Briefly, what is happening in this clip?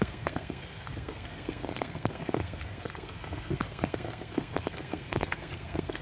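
Steady rain falling, a dense even patter with many separate drops ticking close by.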